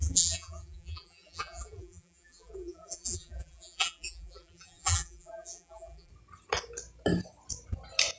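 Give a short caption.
Mouth sounds of a person gnawing meat off a pork rib bone held in her fingers: irregular wet smacks, clicks and chewing.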